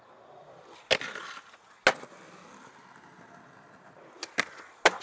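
Skateboard wheels rolling on concrete, with sharp clacks of the board hitting the ground: one about a second in, another a second later, then a quick cluster of four near the end.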